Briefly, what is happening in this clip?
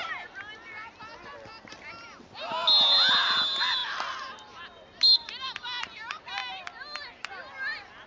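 Scattered distant shouts and chatter of players and spectators at a soccer field.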